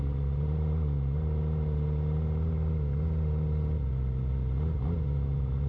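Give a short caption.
Kawasaki Ninja ZX-25R's 250 cc inline-four engine running steadily under way.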